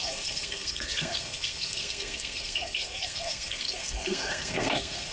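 Meat patties frying in a pan of oil, giving a faint crackle of many small pops and spits, with a sharper click about four and a half seconds in.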